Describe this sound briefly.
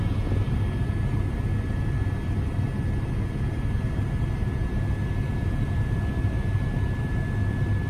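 Helicopter in steady cruise heard from inside the cabin: an unbroken deep drone of rotor and engine with a thin, constant high whine over it.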